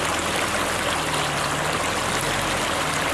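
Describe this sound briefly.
Rushing stream water over a UAZ Patriot's engine running.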